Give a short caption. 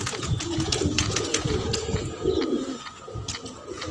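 A flock of domestic pigeons cooing, many low coos overlapping continually, with a rapid scatter of light clicks from beaks pecking feed on the concrete.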